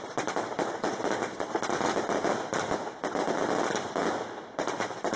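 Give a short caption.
Six Jorge 'Wenus' firework cakes firing together.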